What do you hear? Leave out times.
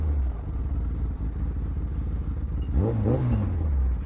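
Kawasaki ZX-10R's inline-four engine heard from the rider's seat while riding.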